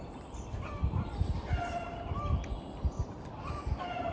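Birds calling in short, repeated pitched calls, about one a second, over a low rumbling background noise.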